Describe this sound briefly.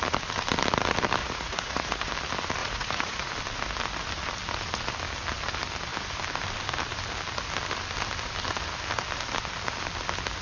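Heavy rain falling steadily: a dense hiss of countless drops.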